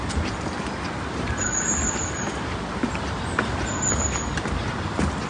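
Footsteps on the plank deck of a wooden footbridge, a few faint, irregular knocks over a steady outdoor background hiss.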